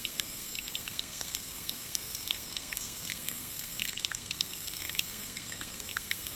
Faris Caves, Kanopolis, Kansas - Outside the Caves
About six feet from the entrance to the center cave, a rivulet runs past. A fly buzzes nearby a couple of times. Birds, wind and cicadas can also be heard from outside. Stereo mics (Audiotalaia-Primo ECM 172), recorded via Olympus LS-10.
KS, USA, 3 September 2017